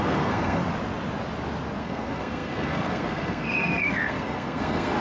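Outdoor street ambience: a steady wash of passing traffic, with a brief high-pitched sound that rises and falls about three and a half seconds in.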